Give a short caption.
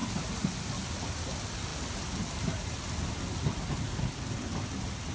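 Passenger train running, heard from inside the carriage.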